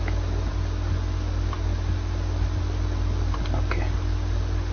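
Steady low electrical hum with a few faint computer-mouse clicks, two of them close together about three and a half seconds in.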